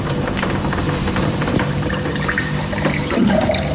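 Water running from a water dispenser's tap into a drinking glass as it fills, with a brief louder sound about three and a half seconds in.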